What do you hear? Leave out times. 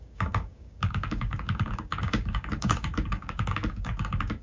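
Typing on a modded FL-Esports MK870 mechanical keyboard fitted with Aquaking V3 switches and Keysterine keycaps: quick, continuous keystroke clicks, with a few brief pauses.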